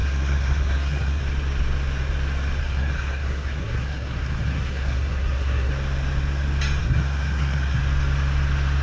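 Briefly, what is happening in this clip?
Heavy truck's diesel engine running with a steady low drone while the truck creeps along laying asphalt from its spreader body.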